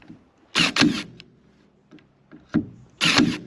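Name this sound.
staple gun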